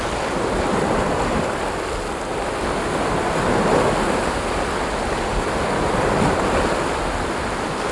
Nørgårdvej, Struer, Danmark - Beach at Struer sound of medium heavy waves.
Beach at Struer sound of medium heavy waves. Recorded with rode NT-SF1 Ambisonic Microphone. Øivind Weingaarde